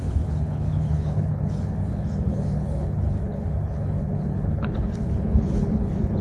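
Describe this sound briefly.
Outdoor ambience: a low steady rumble.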